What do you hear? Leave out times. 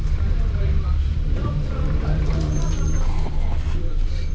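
Open-top double-decker bus driving along a road, its engine running under a heavy low rumble of wind on the microphone.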